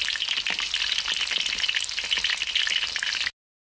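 Vegetable tempura deep-frying in hot oil in a wok: a dense, loud sizzle full of fine crackles, cutting off abruptly about three and a half seconds in.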